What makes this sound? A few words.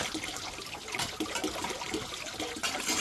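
hoe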